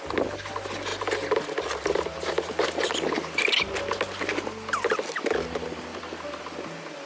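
Irregular scuffs, scrapes and knocks as a person hauls herself out of a kayak up onto a high bank edge, with a sharper knock about three and a half seconds in.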